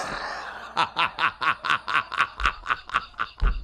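A man laughing hard: a breathy wheeze at first, then rapid, rhythmic bursts of laughter about four or five a second. A couple of low thumps come near the end.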